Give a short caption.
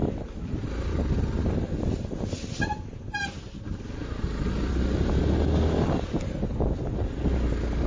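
Motorcycle riding over a rough dirt road, its engine mixed with wind noise on the microphone.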